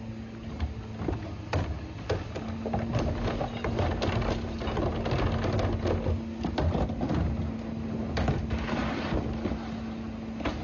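Leach rear-loader garbage truck at work: a wheeled trash cart is tipped by the truck's cart tipper and rubbish and a rolled carpet go into the hopper with repeated knocks, bangs and clatter. Under it the truck's diesel runs with a low rumble, and a steady hum from the engine and hydraulics sets in about two and a half seconds in.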